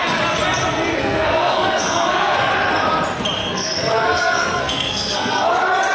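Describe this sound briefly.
Basketball being dribbled and bouncing on a hardwood gym floor, with players' voices calling out and echoing in the large hall.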